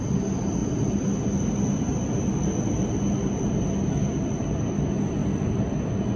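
Steady running noise of a moving passenger vehicle heard from inside the cabin: an even rush and rumble with a thin high whine held over it.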